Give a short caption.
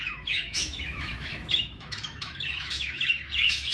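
Mixed aviary birds (budgerigars, cockatiels and zebra finches) chirping and chattering without a break.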